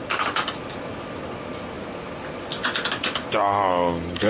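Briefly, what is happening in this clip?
Clicky mechanical keyboard keys with Kailh Box White switches, typed in short bursts of quick clicks.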